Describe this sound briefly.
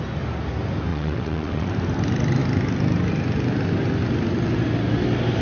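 City street traffic noise.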